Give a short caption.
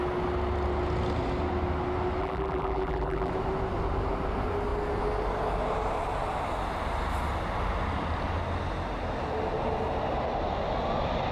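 Airbus A330 jet engines at taxi power: a steady low rumble with a thin whine.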